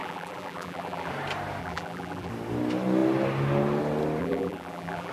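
Zip Dee Relax 12-volt power awning motor retracting the awning: a steady, humming motor whine with a few clicks that builds and then stops about four and a half seconds in, as the awning closes fully against the trailer.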